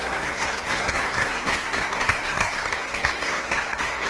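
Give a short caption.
Audience applauding, many hands clapping steadily.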